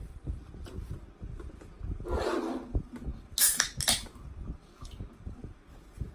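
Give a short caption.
Close-miked eating: soft, irregular low thumps of chewing fried fish and handling at the table.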